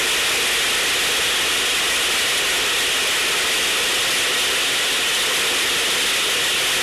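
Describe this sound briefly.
Racing go-kart engine and wind overloading the kart-mounted camera's microphone, a loud, steady, distorted roar that does not change in pitch.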